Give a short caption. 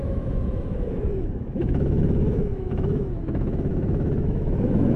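Go-kart engine heard from the driver's seat, its pitch climbing under throttle and falling away as the driver lifts for corners, with three sharp drops in revs.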